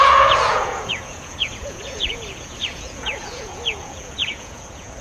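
Bird calling with short, high, falling chirps about twice a second over a steady high hiss. A louder, noisy sound fills the first second.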